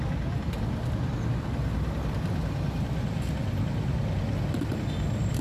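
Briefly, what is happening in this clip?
Steady low rumble of road traffic on a highway.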